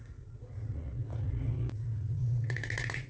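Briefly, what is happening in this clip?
Small plastic toy cookware clacking and rattling as the pieces are picked up and handled, in several short bursts of light knocks.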